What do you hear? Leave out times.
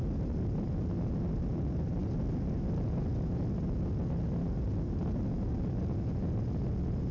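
Cabin noise of a Boeing 767-300ER climbing after takeoff: its jet engines and the airflow heard from inside the cabin as a loud, steady low rumble.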